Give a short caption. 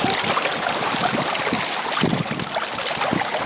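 Water splashing and sloshing against the hull of a Hobie Tandem Island sailing kayak under way in choppy water, in irregular slaps, with wind buffeting the microphone.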